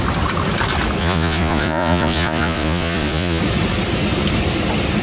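Steady rush of fast-flowing river water with wind rumbling on the microphone, and a few light clicks and splashes about one and a half seconds in.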